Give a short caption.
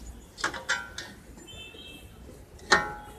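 Irregular metal clicks and knocks from a screwdriver backing screws out of an HP computer power supply's sheet-metal case and the cover being handled and lifted off.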